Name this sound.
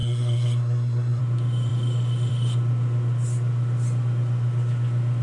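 lathe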